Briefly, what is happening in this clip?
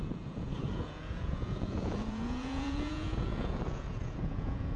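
Motorcycle engine running at road speed under heavy wind buffeting on the microphone.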